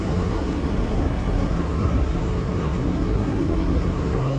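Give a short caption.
Helicopter engine and rotor noise heard from the cabin, a loud, steady drone with a constant low hum.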